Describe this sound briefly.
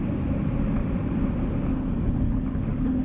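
Steady rushing noise of a bicycle in motion: wind on the handlebar camera's microphone and the tyres rolling on a concrete floor, even and unbroken.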